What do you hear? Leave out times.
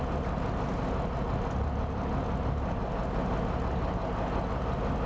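A fishing boat's engine running steadily at a low, even idle, a constant low drone with no change in pitch or level.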